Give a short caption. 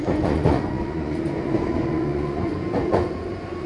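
Meitetsu electric train heard from inside the passenger car, picking up speed: the traction motor whine rises steadily in pitch, over a running rumble with wheels clicking over rail joints.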